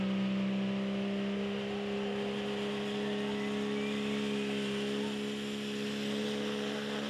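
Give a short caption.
Pro stock turbo-diesel pulling truck's engine at full throttle under load, dragging the sled.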